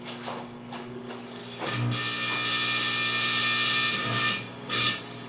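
Microwave oven running with a steady hum, a butane lighter inside it. About one and a half seconds in, a loud buzzing hiss starts as the lighter begins to glow, lasting about two and a half seconds, with a shorter burst about four and a half seconds in.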